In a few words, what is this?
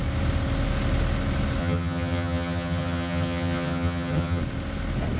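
skid steer engine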